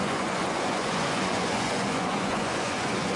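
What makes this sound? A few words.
train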